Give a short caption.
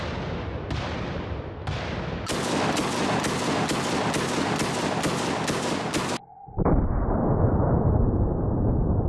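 Cobray Street Sweeper 12-gauge revolving-drum shotgun firing.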